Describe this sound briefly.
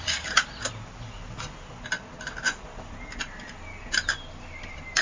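Screw-on lids set one by one onto filled glass jars and turned loosely on, making a string of sharp clicks and taps as each lid meets a jar rim.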